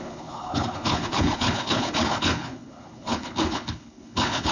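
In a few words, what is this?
kitchen utensil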